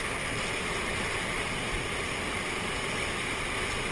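Steady, faint rushing of whitewater rapids.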